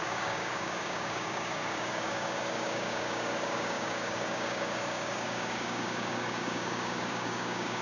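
Ford Transit Mk1 van heard from inside the cab while cruising at about 75 km/h. The engine drones steadily under road noise, with no change in speed or load.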